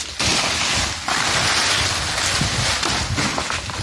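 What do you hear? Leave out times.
A long-handled foice (brush hook) chopping into a banana stalk.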